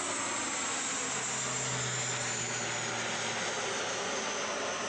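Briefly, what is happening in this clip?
ATR 72-600 turboprops going around at climb power, flying low overhead after missing an approach because the crews could not see the runway.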